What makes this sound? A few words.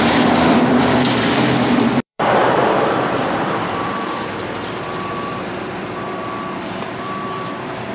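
quenching blade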